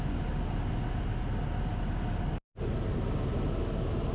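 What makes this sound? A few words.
helicopter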